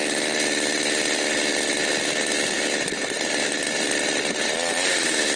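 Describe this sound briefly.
Petrol chainsaw running at high revs, its engine pitch dipping and recovering several times as it cuts wood.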